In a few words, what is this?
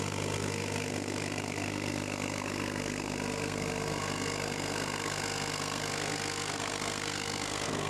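CNC mill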